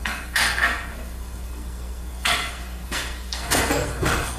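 Steel C-clamps clacking and clinking against each other and the wood as they are handled and set on glued boards: about six sharp, separate clacks spread over a few seconds.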